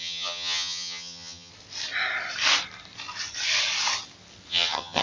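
Plastic parcel wrapping rustling and crinkling in several bursts as it is handled and pulled off a boxed tripod, with a few sharp clicks near the end.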